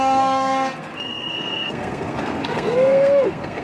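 A horn sounds a steady, rich blast that stops about a second in, followed by a short high steady tone and, near three seconds, a brief tone that bends up and then falls, over crowd noise.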